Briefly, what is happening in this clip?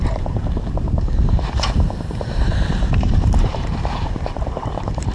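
Spinning reel being cranked, its gears giving a fast rhythmic clicking, over a low rumble of wind and water.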